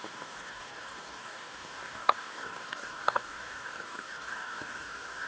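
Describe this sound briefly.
Steady hiss with a few sharp clicks from handling a spinning rod and reel.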